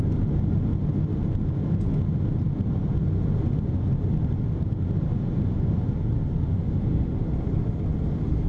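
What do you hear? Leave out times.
Cabin noise inside a Boeing 777-300ER rolling on the ground after landing: a steady low rumble.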